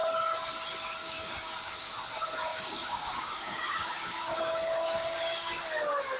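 Handheld electric wood cutter machine (small circular saw) with a 48-tooth blade running, with a steady motor whine and a rough scraping noise as the blade trims overhanging laminate flush from a door panel. The whine's pitch falls near the end.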